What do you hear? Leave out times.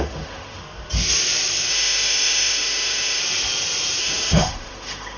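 A short clatter.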